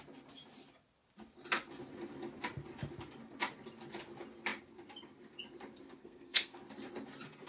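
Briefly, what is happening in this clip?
Hand-cranked die-cutting machine rolling a die and its cutting plates through.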